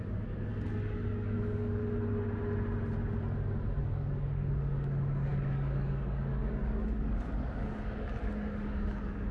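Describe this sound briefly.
Low, steady engine hum of a motor vehicle running.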